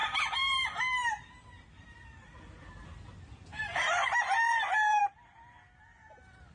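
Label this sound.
rooster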